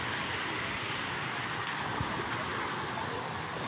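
Steady rush of water falling and splashing into a shallow pool from a water-park play structure's spouts, an even hiss with no rise or fall.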